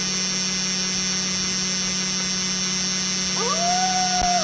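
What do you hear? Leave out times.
Wolf howling.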